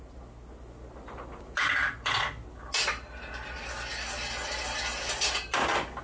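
Steel slingshot balls striking a metal-cabinet catch box, with several sharp clanking impacts. Between about three and five and a half seconds in there is a rising rolling rattle, and a few lighter metallic clinks near the end.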